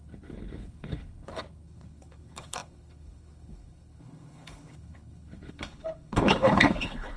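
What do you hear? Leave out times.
Hands working a braided fishing-line bowstring at a wooden workbench: scattered light clicks, taps and small metallic clinks.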